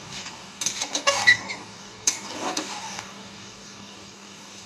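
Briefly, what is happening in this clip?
A steel ladle stirs chunks of marinated chicken in a pressure cooker pot, making scattered scrapes and knocks of metal on the pot.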